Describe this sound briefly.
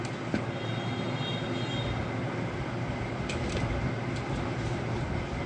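Scattered clicks and light knocks of a screwdriver against the plastic and metal parts of a copier fuser unit as it is taken apart, over a steady low background hum.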